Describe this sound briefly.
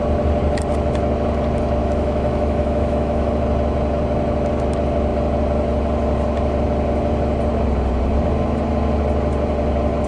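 A 2016 Gillig BRT bus's Cummins Westport compressed-natural-gas engine idling steadily while the bus stands in traffic, heard from inside the cabin.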